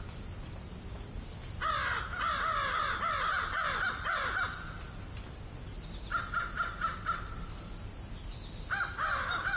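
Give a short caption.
Crows cawing in repeated bouts, each a quick run of short caws.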